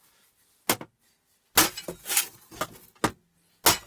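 A hammer striking the riveted sheet-metal casing of an old water boiler to bash it open. Four blows land at uneven intervals, and the second is followed by a brief rattle.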